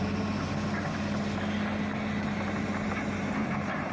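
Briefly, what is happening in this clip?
Heavy diesel engines of an excavator and a loaded dump truck running steadily at close range.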